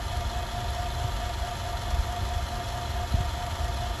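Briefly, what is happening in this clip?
Film projector running steadily: an even mechanical whir with a constant pitched hum and a low, fine clatter from the film transport.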